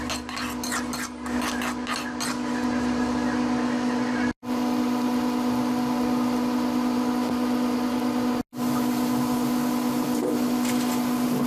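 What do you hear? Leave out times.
Taro root slices frying in hot oil in a pot.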